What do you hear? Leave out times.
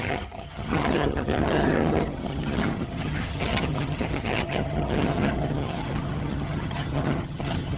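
Wind rushing over the microphone with the scrape of a snowboard's edges over packed groomed snow as it carves downhill.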